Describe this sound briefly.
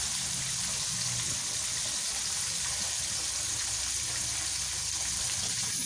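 Flour-coated catfish pieces frying in hot oil in a wok: a steady sizzle.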